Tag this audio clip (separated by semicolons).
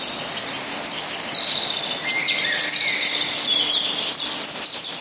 ambiance; field-recording; ambient; birdsong; bird; birds; ambience; nature; spring